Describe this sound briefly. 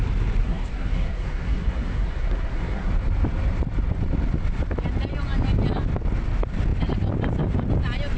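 Two-wheel-drive car driving over soft desert sand dunes: a steady low rumble of engine, tyres and wind.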